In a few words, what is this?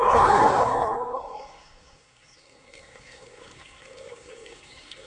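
sigh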